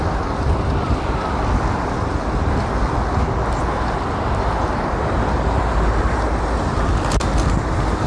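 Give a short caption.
Cycling noise on a bike-mounted GoPro action camera: a steady low rumble of wind on the microphone and tyres on pavement.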